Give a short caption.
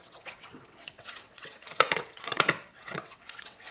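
Labrador retriever eating dry kibble from a glass bowl: crisp crunching and chewing in irregular clusters, with quieter stretches between.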